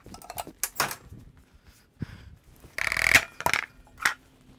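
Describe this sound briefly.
Metallic clinks, clanks and rattles as the cutting deck of an eXmark zero-turn mower is lowered and handled.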